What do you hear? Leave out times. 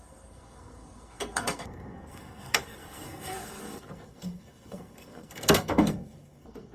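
A run of irregular clunks and clattering knocks from hand work with tools and metal parts on a pickup truck's bed and tailgate.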